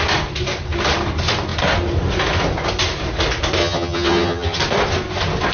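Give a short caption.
Self-adhesive contact paper rustling and crinkling in a string of short, irregular crackles as the sheet and its peeled backing are handled.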